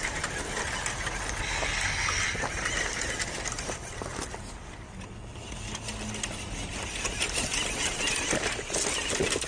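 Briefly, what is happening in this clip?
A small battery-powered RC truck's electric motor whirring as it drives over gravel and stones, with many small clicks and knocks from the tyres and chassis on the rocks.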